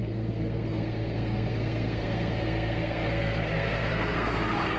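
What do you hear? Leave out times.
Massey Ferguson 5S.145 tractor's four-cylinder diesel engine running steadily as the tractor passes over, towing a rotary hay rake.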